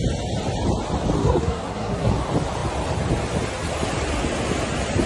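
Fast-flowing floodwater rushing through a street in a steady, loud torrent.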